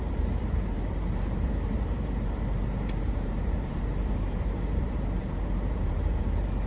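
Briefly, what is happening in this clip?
Steady low rumble of road and engine noise from a car driving, heard from inside the cabin.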